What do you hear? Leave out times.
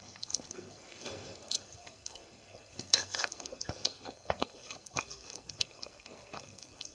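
Close-miked eating: a person chewing mouthfuls of Maggi instant noodles, with wet mouth noises and sharp clicks at irregular intervals.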